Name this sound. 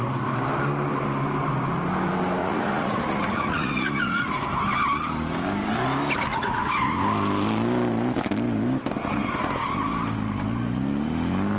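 rally car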